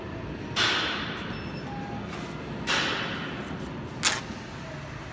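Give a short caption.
Three sudden bangs over a steady low background hum.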